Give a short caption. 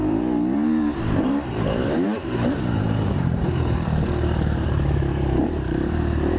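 Enduro dirt bike engine revving up and falling back again and again as the bike is ridden hard over a dirt track, heard from a camera mounted on the bike.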